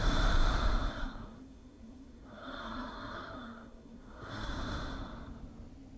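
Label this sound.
breathing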